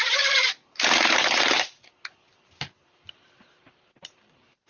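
Cordless power screwdriver running in two short bursts as it drives a small screw into a plastic part, the second burst louder. After that, a few light clicks of small tools and parts being handled.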